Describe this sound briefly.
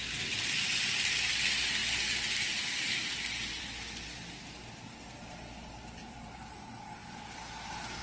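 N scale Kato model freight train running on Kato Unitrack: a steady, hissing whir of the small motor and wheels on the rails.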